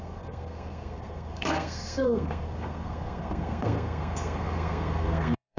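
Two sharp knocks of objects set down on a tabletop, about two seconds apart, over a steady low hum. Just after the first knock comes a short voice sound that falls in pitch.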